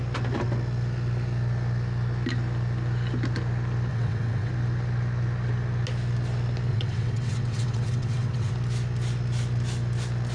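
Steady electric hum of the air pump feeding the froth flotation cell, with a few scattered clicks and knocks. Near the end comes a quick run of short hissy ticks, about three or four a second.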